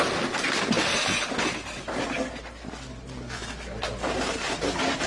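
Shrine objects being smashed and broken apart: sharp crashes near the start, a heavy crash about a second in, and more near the end, with a quieter clattering stretch between.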